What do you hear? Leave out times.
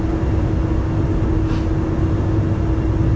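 Diesel railcar running along the line, heard on board.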